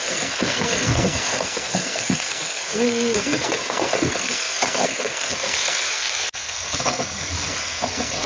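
Chicken feet sizzling as they fry in oil and garlic in a metal pan, a steady hiss, with the scrape and clack of a spatula stirring them.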